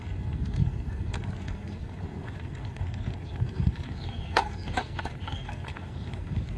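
Metal ladle clinking and knocking against a metal soup pot in a few sharp strokes, the loudest about four and a half seconds in, over a low wind rumble on the microphone.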